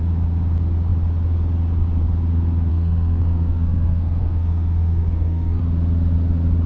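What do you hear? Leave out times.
Cessna 152's four-cylinder Lycoming O-235 engine and propeller running steadily, a low, even drone heard from inside the cabin.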